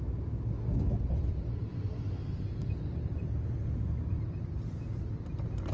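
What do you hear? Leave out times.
Steady low road rumble of a car driving, heard from inside the cabin.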